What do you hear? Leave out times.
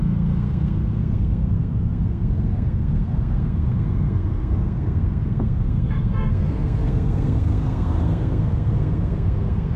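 Steady street traffic, a low rumble of passing cars and motorbikes.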